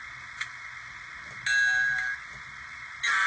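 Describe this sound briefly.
Digitrax SDXH166D sound decoder playing an EMD 645 diesel prime-mover sound at full volume through its stock speaker, a steady hissy drone that the owner finds really terrible.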